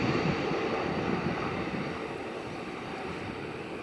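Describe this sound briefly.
Boeing 787-9 jet engines on final approach.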